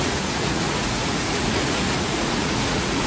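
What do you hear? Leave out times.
Waterfall roaring close at hand: a loud, steady, unbroken rush of heavily falling water.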